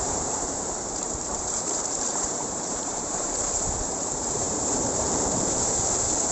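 Sea surf breaking and washing over shoreline rocks, a steady rushing wash that swells louder about five and a half seconds in, with wind buffeting the microphone.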